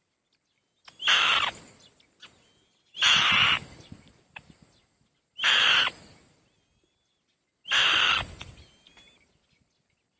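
White-tailed kite giving four harsh, raspy screeches, each about half a second long and roughly two seconds apart.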